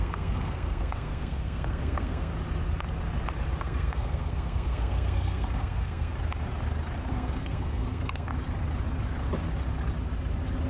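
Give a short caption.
4x4 SUV engine running while driving over rough ground, its pitch rising and falling with the throttle, with scattered knocks and rattles.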